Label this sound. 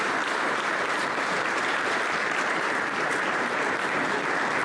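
applause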